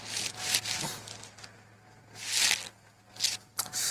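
Three short, soft breathy puffs from a man: stifled laughter, with one about half a second in, one in the middle and one near the end.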